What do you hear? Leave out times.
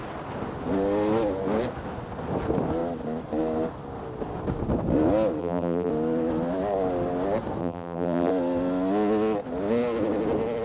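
A 2014 KTM 300 XC-W's single-cylinder two-stroke engine running hard under way, its pitch rising and falling with the throttle and gear changes.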